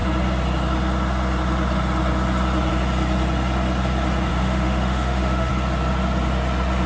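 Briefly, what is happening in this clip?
Kubota DC-105X combine harvester's diesel engine running steadily at a constant speed.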